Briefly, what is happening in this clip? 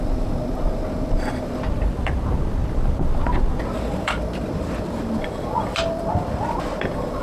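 A wooden spoon and spatula knocking and scraping against a glass mixing bowl as gochujang is added and a thick chili sauce is stirred: a few sharp clinks.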